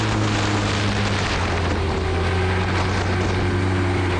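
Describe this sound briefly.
Arctic Cat 1100 Turbo snowmobile's turbocharged four-stroke triple running under way, heard from the rider's seat.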